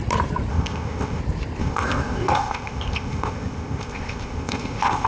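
Pickleball rally: paddles striking the hollow plastic ball, about six sharp pops at uneven spacing roughly a second apart, some with a short ringing tone.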